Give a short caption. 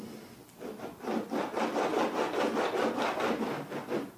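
Hands rubbing a vinyl composition tile hard against the plywood subfloor, pressing it into the adhesive.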